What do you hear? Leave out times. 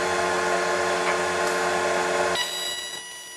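AC TIG welding arc on aluminum sheet, a steady electric buzz made of many tones.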